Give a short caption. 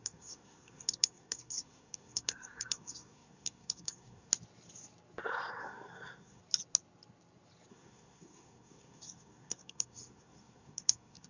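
Metal knitting needles clicking irregularly against each other as stitches are worked.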